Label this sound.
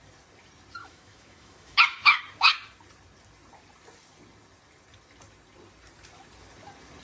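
dog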